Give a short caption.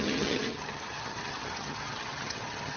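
Hot water poured from a kettle into a saucepan of sautéed chayote and potato cubes.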